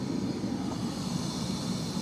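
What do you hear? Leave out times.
Steady roar of open gas flames under karahi pans, with butter frying and sizzling.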